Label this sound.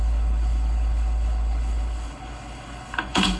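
mouse click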